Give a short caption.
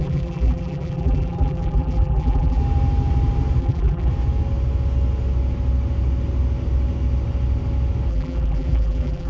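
Scania DC9 five-cylinder diesel engine and Opticruise gearbox heard from inside the bus while it pulls away.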